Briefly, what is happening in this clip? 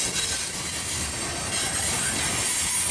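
Freight cars of a mixed freight train rolling by: steel wheels running on the rails with a steady rumble, a thin high squeal of the wheels, and occasional knocks as the cars pass.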